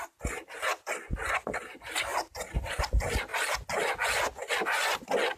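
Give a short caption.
Block plane shaving across the grain of a white pine timber tenon in quick repeated strokes, paring about a sixteenth of an inch down to the layout line.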